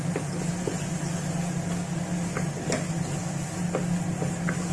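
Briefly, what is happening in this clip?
Chicken, onion and chilies frying in a pot while a wooden spatula stirs them, tapping against the pan about a dozen times, over a steady low hum.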